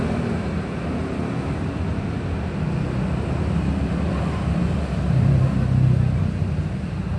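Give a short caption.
Town street traffic: motor vehicles driving past with a steady low rumble.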